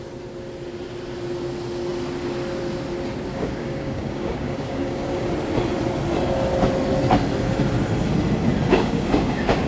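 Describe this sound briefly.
JR 107 series electric train running past along the platform, its wheels clattering over rail joints in a quick run of clicks.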